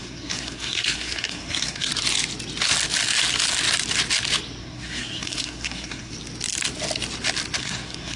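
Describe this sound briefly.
Dry leaves and bark crinkling in irregular bursts as hands crumple them and stuff them into the cuts of a Swedish torch log.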